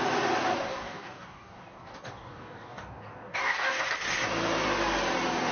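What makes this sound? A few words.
car engine starter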